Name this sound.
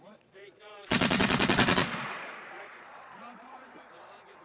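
machine gun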